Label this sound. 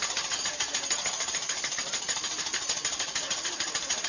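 spatula on griddle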